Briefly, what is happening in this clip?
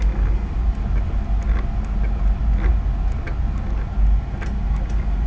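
Singer 111W153 walking-foot sewing machine's electric motor running with a steady hum, with irregular light clicks from the machine's mechanism.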